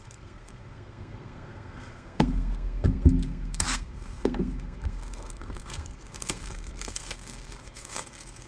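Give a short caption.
Trading-card pack wrappers being torn open and crinkled, in short crackly bursts.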